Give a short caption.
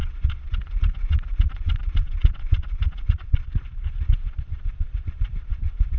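Rumbling handling noise from an action camera strapped to a dog's back as he trots.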